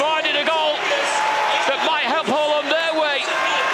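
A man commentating on a football match, talking without pause over a steady hum of stadium crowd noise.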